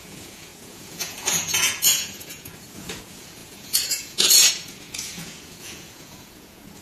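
Stamped sheet-metal fan blade and shaded-pole motor bracket clinking and scraping against each other as the blade is handled and fitted onto the motor shaft. Two short clusters of light metallic rattles, the louder one about halfway through.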